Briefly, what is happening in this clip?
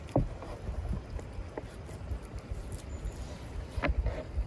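Raw lamb rib pieces being handled and pushed onto a flat steel skewer over a wooden cutting board: small scratchy handling sounds with a few sharp knocks.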